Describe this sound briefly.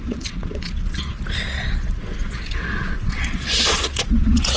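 A person eating, chewing and crunching food in irregular crunches and clicks.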